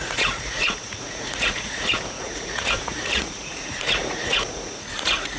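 Sharp clicks from the spinning rod and braided line as a jerkbait is twitched twice and paused, over and over: about five pairs of clicks, each pair about half a second apart.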